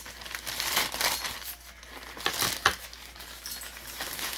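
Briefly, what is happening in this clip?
Plastic poly mailer bag crinkling as it is handled and pulled open.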